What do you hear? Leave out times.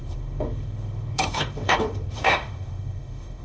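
Steamed corn puttu being turned out of its cotton steaming cloth onto a stainless steel plate: cloth rustling and scraping against the plate.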